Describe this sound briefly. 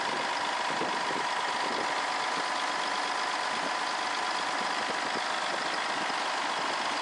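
1977 Mack R Model semi truck's diesel engine idling steadily, heard at its engine bay by the fan and belt drive.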